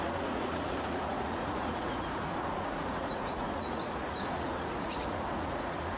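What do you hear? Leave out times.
Small garden songbirds calling: thin high notes again and again, and a few short runs of three or four quick slurred notes.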